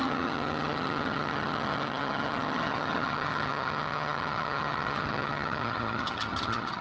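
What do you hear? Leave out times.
Ford Mustang's engine at full throttle on a drag-strip pass, heard from inside the cabin.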